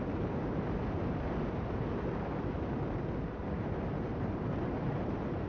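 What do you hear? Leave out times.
Steady rush of wind and electric motor noise on the onboard microphone of a Black Stork FPV plane in flight.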